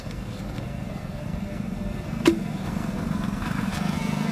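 A car's engine and road noise heard from inside the cabin while driving, growing a little louder in the second half. One sharp click comes about two and a half seconds in.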